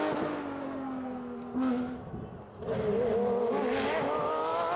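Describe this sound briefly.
Porsche 911 rally cars' flat-six engines revving hard through the gears at full throttle. The pitch climbs, drops sharply at each gear change and climbs again.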